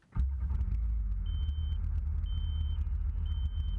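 Jet ski engine running with a steady low rumble, picked up by a camera mounted on the craft. Three short, high, steady beeps come about a second apart in the middle.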